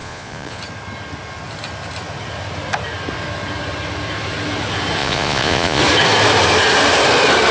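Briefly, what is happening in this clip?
Amtrak passenger train led by two P42DC diesel locomotives passing close at speed.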